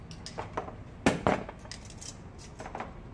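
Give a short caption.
Metal tongs clicking and clinking against a bowl and a skillet as fried chicken wings are picked up and set into thick barbecue sauce: scattered clicks and knocks.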